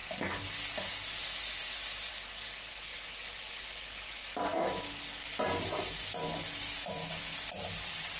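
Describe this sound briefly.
Beef and vegetable stir fry sizzling in a hot steel wok on the wok's residual heat with the hob switched off, while a slotted metal spatula scrapes and knocks against the wok at irregular moments.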